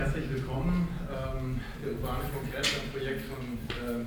Altstadt-Nord, Köln, Deutschland - cologne, filmforum, cinema
Inside the cinema room of the Filmforum at the Museum Ludwig during the public presentation of the "Urbaner Kongress". The sound of an amplified speech here held by Markus Ambacher in the well carpeted and acoustically damped room atmosphere.
soundmap nrw - social ambiences, art places and topographic field recordings
29 June 2013, 15:20